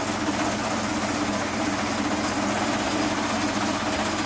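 A steady machine drone with a constant low hum, unchanging in level.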